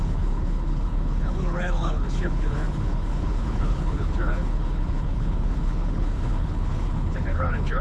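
Steady low engine and road rumble inside the cab of a 1984 Dodge D150 pickup cruising at highway speed.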